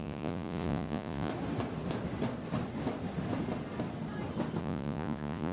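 A street drum band beating large drums in a steady, repeating rhythm, loud throughout.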